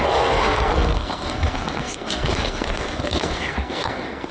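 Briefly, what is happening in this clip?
Footsteps crunching through dry pine needles and twigs on a forest floor, with scattered small snaps and crackles.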